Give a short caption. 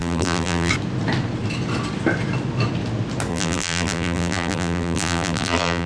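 Firewood being handled in a wood-fired oven's brick firebox: irregular clattering knocks of wood and metal, with the fire crackling underneath.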